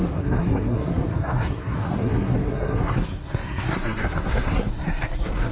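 Wind buffeting the microphone, mixed with shallow sea water splashing and sloshing around the legs of a wading angler.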